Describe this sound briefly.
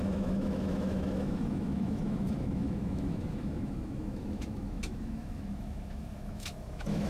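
Fuel hissing through a gas-pump nozzle into a jerry can.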